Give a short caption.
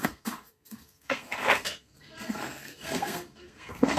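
A cardboard box being opened: a knife slitting the packing tape.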